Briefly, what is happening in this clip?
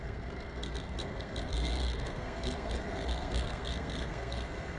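Wind buffeting the microphone and tyre noise from a bicycle in motion, a steady low rumble with frequent small clicks and rattles from the bike and camera mount.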